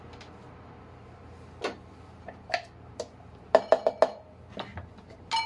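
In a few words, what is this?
food chopper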